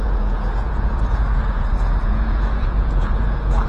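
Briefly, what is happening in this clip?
A steady low rumble of a vehicle engine running.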